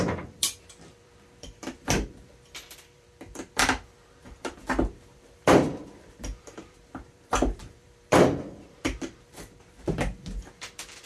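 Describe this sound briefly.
Leather work boot being taken apart by hand and with pliers: irregular sharp snaps, creaks and tearing as the sole is pulled and pried away, a few of them loud, over a faint steady hum.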